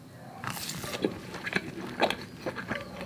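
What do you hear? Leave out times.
Someone biting into a slice of pan-fried French toast and chewing it.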